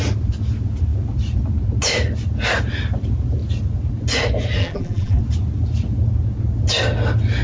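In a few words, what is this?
breathing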